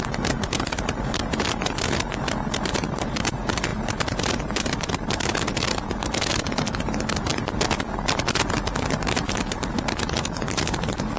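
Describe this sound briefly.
Loud, steady rush of wind buffeting the microphone in flight, crackling throughout, with a faint low hum underneath.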